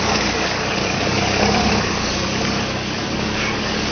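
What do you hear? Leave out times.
Off-road pickup's engine heard from inside the cab while crawling along a rutted mud track, the revs rising and falling again and again, with a few sharp knocks and rattles from the body.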